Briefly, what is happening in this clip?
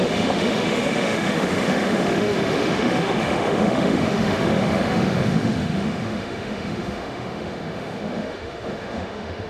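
SBB RAe TEE II electric trainset departing past at close range: its coaches' wheels run steadily on the rails.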